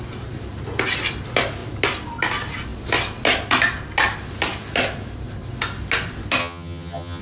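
Metal spoon clinking and scraping against a gold-coloured metal pot as it scoops through broth. A quick, uneven run of sharp clinks starts about half a second in and stops about a second before the end.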